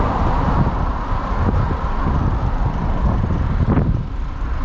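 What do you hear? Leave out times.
Wind rumbling and buffeting on the microphone of a camera on a moving bicycle, in irregular gusts, mixed with road noise from cars passing on the highway alongside.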